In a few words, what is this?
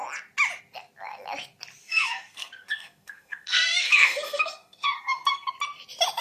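baby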